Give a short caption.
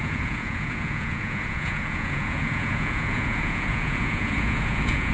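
Diesel engine of an SM30 diesel-electric shunting locomotive running steadily as the locomotive moves with its tank wagons, growing louder as it draws near.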